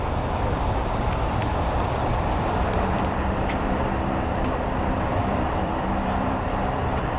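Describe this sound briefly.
Tram pulling away.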